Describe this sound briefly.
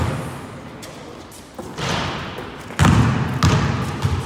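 Basketballs bouncing on a hard court and slapping into hands as they are passed and caught.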